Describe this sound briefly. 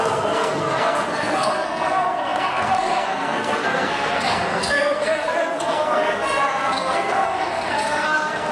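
Live game sound from a youth basketball game in a large indoor hall: a basketball bouncing on the court, with players and spectators shouting and talking throughout.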